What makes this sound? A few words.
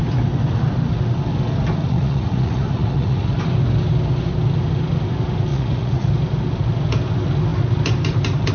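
ambient noise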